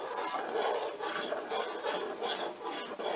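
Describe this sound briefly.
A thin metal utensil stirring thickening pepper gravy in a stainless steel saucepan, scraping and rubbing steadily against the pan with small clicks.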